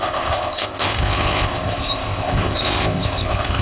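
Mahindra 585 DI XP Plus tractor's four-cylinder diesel engine working under load as the tractor climbs a sand dune. The engine sound gets louder about a second in and again near the end.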